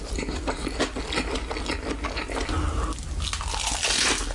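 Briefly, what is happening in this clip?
Close-miked eating: a man slurping and chewing stir-fried instant noodles wrapped in roasted seaweed, with many wet clicks and smacks.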